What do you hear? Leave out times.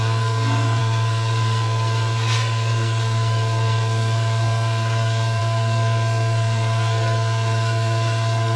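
A steady machine hum with a strong low drone and several fixed higher tones, unchanging throughout, with a few faint clicks.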